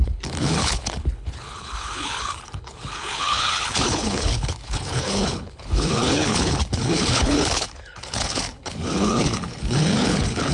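A child imitating a car engine with the voice, vroom sounds that swoop up and down in pitch in repeated bursts, with scraping handling noise as the phone is swung around.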